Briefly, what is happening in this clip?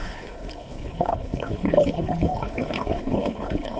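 Scuba diver's regulator breathing, heard underwater: rumbling, gurgling exhaled bubbles that swell and fade.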